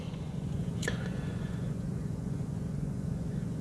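A low, steady hum inside the car's cabin, with one brief faint tick about a second in.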